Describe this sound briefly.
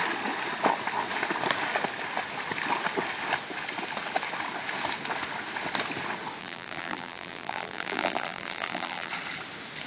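Vizsla splashing and sloshing through shallow pond water.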